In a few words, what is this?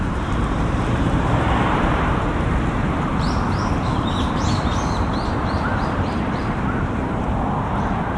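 street ambience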